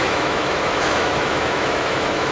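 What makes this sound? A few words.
embroidery machine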